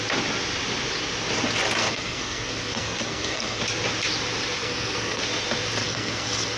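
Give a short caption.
Light handling noise from wiring up a DishTV set-top box: scattered small clicks and rustles of wire and plastic, over a steady hiss and faint low hum.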